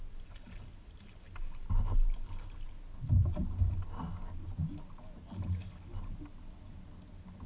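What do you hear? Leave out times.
Irregular knocks and low thumps on a Hells Bay flats skiff.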